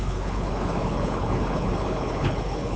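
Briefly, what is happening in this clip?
Heavy diesel engine idling steadily.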